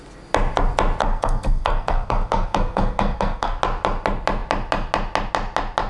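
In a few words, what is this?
knife chopping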